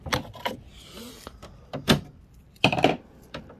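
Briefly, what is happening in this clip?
A string of sharp plastic clicks and knocks from handling an HP OfficeJet Pro 9015 inkjet printer, its cartridge access door being shut.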